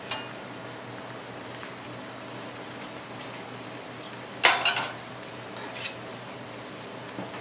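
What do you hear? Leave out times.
Metal kitchen utensils clanking against pans and a cooking surface, about a dozen sharp, irregular knocks and clinks, some ringing briefly, over a steady background hiss.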